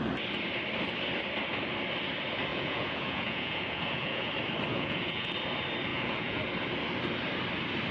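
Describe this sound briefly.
Jet airliner engines running, loud and steady with no break.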